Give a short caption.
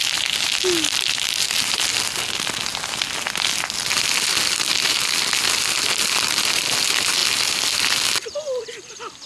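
Wood fire crackling and chicken heads sizzling on a hot griddle over the flames.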